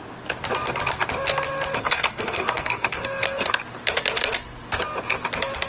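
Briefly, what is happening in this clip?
Canon TypeStar 220 thermal typewriter typing in character print mode: a fast, steady run of key clicks, each character printed at once with a short buzz from the print head's motor.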